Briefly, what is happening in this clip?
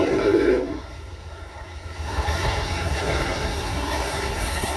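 Amtrak GE P42DC locomotive's multi-note air horn sounding loudly as it passes.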